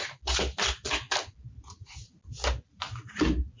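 A deck of oracle cards shuffled and handled by hand: a series of short papery snaps and slaps, with a quiet gap of about a second in the middle.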